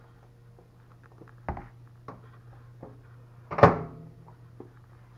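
A microwave door and a glass bowl being handled: a few light clicks and knocks, then one loud clunk with a short ring a little under four seconds in, over a low steady hum.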